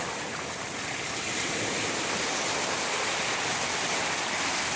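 Sea surf washing and foaming in the shallows: a steady rush of broken waves that swells a little about two seconds in.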